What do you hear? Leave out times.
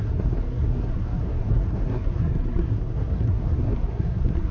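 Car driving steadily along a country road, heard from inside the cabin: a continuous low rumble of engine and tyre noise with a faint steady hum above it.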